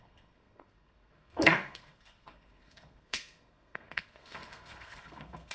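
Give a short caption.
Hard plastic parts of a vacuum cleaner being handled, pulled apart and set down on a wooden floor during disassembly: irregular clattering knocks that come in clusters.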